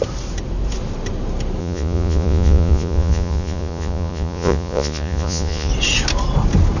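Cabin sound of a Toyota Isis 2.0 pulling out onto a road: a steady low engine and road rumble, with the turn-signal indicator ticking at an even pace.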